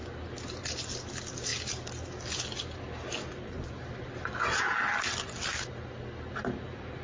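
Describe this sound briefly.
An onion being peeled and cut by hand: its dry papery skin tearing and crinkling in short rustles, with a few sharp knocks of the knife blade on the cutting board.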